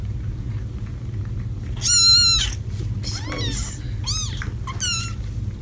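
Three-week-old kittens mewing: four high-pitched mews, the first, about two seconds in, the loudest and longest.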